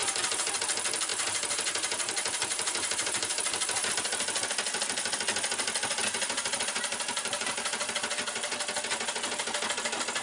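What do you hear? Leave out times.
Foot-treadle sewing machine with a cast-iron treadle stand, stitching steadily.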